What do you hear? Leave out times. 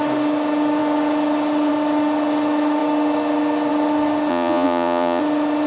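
Hydraulic servo actuator test rig running a high-frequency cycle, about 200 Hz at 50 kN: a loud, steady hum with a strong constant pitch over a hissing background.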